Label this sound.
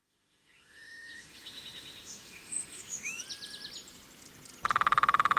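animal calls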